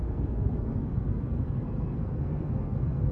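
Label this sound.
airplane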